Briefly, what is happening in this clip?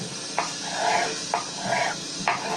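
Chef's knife dicing a brown onion on a wooden cutting board.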